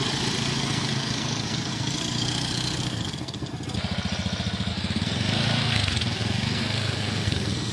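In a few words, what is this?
motor scooter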